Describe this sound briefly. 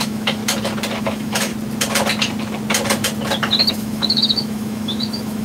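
Baby chicks scratching and pecking in straw bedding: many faint light clicks and rustles.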